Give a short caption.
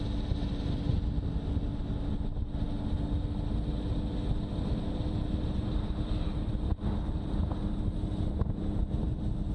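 Motorcycle engine running at a steady cruise under heavy wind rumble, its note creeping slightly higher as the bike gains a little speed.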